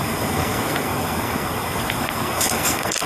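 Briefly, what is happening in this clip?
Low, steady cabin and road noise from a car driving slowly, with a few light clicks.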